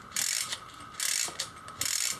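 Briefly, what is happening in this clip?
A hand-wound 3D printed fan with a tape-measure mainspring being wound turn by turn.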